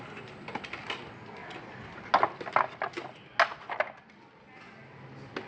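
Hollow channel letters for a shop sign being handled, knocking and clattering against one another and the concrete floor in a scatter of sharp knocks, loudest in two quick clusters a little past the middle.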